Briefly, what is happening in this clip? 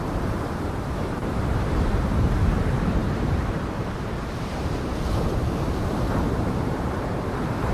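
Heavy storm surf breaking and washing ashore, with wind.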